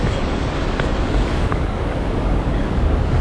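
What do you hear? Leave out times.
City street traffic.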